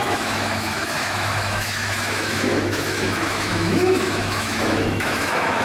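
Tamiya Mini 4WD cars running laps on a plastic slot-less track: a steady whir of their small electric motors and wheels.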